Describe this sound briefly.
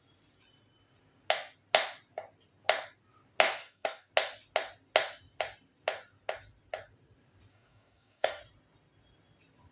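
Knife blade chopping down through a potato onto a plastic cutting board.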